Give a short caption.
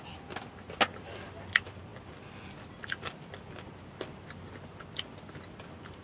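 A person eating fried fish with fingers and chopsticks: quiet chewing, with several sharp little clicks scattered through.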